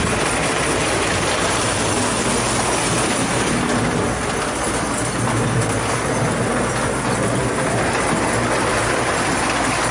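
Old electric toy train, a steam-style locomotive pulling a tender and freight cars, running on its layout track: a steady low motor hum with the wheels rattling and clicking along the rails.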